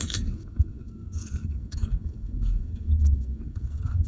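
A felt-tip permanent marker drawing lines on paper: faint, scratchy strokes of the tip across the sheet.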